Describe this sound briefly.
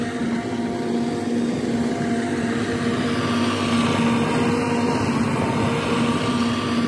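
Zero-turn riding lawn mower's engine running steadily while mowing, its sound shifting slowly as the mower moves across the yard.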